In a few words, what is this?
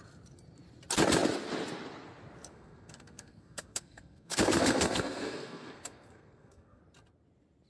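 machine gun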